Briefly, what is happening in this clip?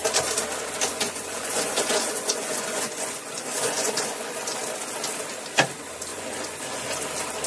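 Shower spray running steadily and splashing as hair is rinsed, with a few sharp knocks.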